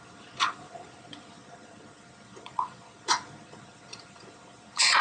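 Small crosshead screwdriver working the screw of a handheld particle counter's plastic battery cover: a few faint, separate clicks, then a louder brief handling noise near the end.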